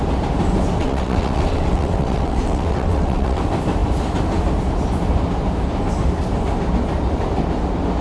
Logan Square, Chicago, IL, USA - CTA Blue Line train from Belmont to Western
Part of my morning commute on a Blue Line train beginning underground at Belmont CTA station, through the above-ground, elevated station at Western.
Tascam DR-40.
August 2012